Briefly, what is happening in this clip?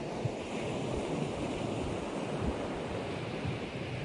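Sea waves washing onto a sandy beach, with wind rumbling on the microphone.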